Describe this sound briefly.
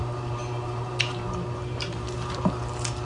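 Eating sounds of crispy fried chicken being torn by hand and chewed: scattered soft clicks and smacks at uneven intervals, over a steady low electrical hum.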